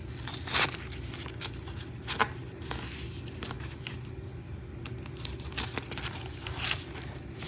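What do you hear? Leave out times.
Paper banknotes and a clear plastic zipper pouch crinkling and rustling as cash is handled and slipped into a budget-binder envelope. Scattered sharp crackles.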